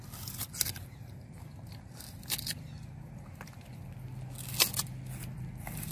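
Young macaques chewing and handling fruit: scattered short, sharp clicks and crackles, about five or six of them. Under them runs a low steady hum that grows a little louder in the second half.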